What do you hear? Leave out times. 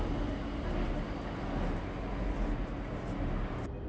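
Hamburg S-Bahn train: steady hum inside the carriage.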